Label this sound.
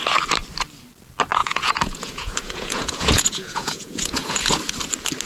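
rustling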